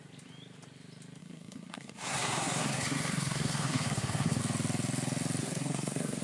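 Small motorcycle engines running at low speed along a rough dirt track. About two seconds in, the sound jumps much louder: a motorcycle engine running close by with a rushing hiss over it.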